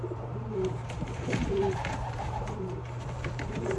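Racing pigeons cooing, short low coos about once a second, with clicks and knocks of handling.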